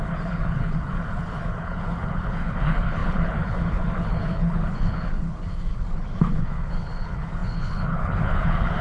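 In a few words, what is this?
variometer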